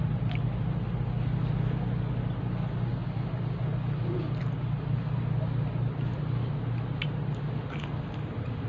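A steady low mechanical hum, with a few short sharp clicks and faint eating sounds as a metal spoon works in a glass bowl and food is eaten by hand.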